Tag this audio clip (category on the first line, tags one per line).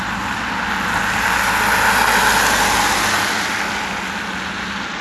Soundscapes > Urban
Drive-by
field-recording